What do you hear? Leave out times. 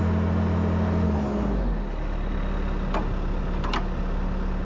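Bobcat skid-steer's diesel engine running steadily.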